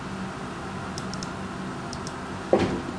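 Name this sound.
clicks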